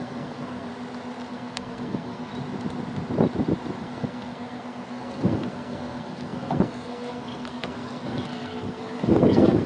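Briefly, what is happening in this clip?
Scattered scraping, crackling and knocks from asphalt shingles being cut with a utility knife and pried up off a roof deck, with boots shifting on the roof, over a steady low hum.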